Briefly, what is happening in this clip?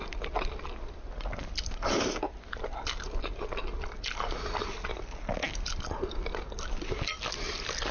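A person slurping up mouthfuls of noodles and chewing them, recorded close up: irregular wet chewing and biting sounds, with several longer slurps spread through.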